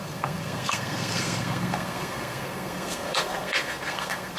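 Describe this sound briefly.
Tinplate body of an Apollo 2000 toy robot being handled and worked with needle-nose pliers as its metal tabs are bent straight: scattered light clicks, clinks and scrapes of thin metal.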